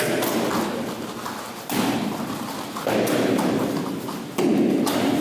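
Four heavy thuds from taekwondo practice, spaced one to two seconds apart, each ringing on in a large hall, with lighter taps between them.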